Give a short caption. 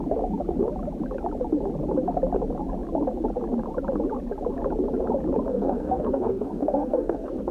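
Underwater water ambience: a continuous dense bubbling and gurgling, steady throughout.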